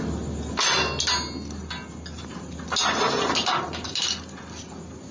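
Metal barred gate clanking and rattling as it is pushed shut and its latch worked, with several sharp metallic knocks and a ringing after them, the loudest about half a second in.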